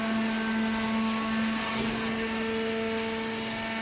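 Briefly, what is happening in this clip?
Small horizontal hydraulic cardboard baler running: its electric motor and hydraulic pump give a steady hum with a whine over hiss.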